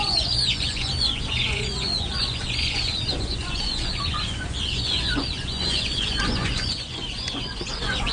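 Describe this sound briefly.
Chickens in a yard: young chicks peeping in a constant high chatter of short falling calls, with short clucks scattered among them.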